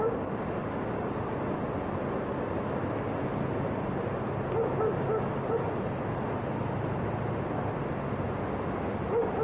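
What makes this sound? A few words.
dog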